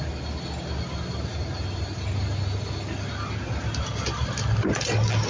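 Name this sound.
car door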